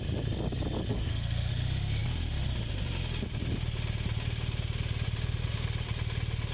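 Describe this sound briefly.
Police motorcycle engine running steadily at low speed with an even low rumble as the bike creeps along.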